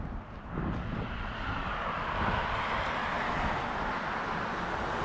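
A car driving past on the road: tyre and engine noise swells about a second in and holds, over wind rumbling on the microphone.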